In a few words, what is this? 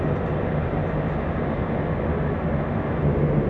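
engine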